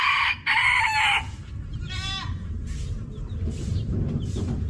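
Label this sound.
chicken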